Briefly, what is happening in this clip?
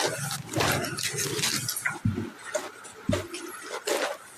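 Clear plastic packaging crinkling and cloth rustling as folded lawn suits are handled on a counter, with a few short knocks scattered through.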